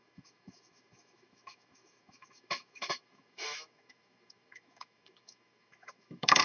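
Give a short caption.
Marker writing on a trading-card redemption card: a few short scratchy strokes with pauses between.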